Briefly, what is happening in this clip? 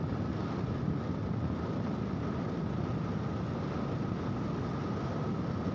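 Motorcycle under way at a steady cruising speed: wind rushing over the microphone and road noise, with the engine running underneath and a steady high whine.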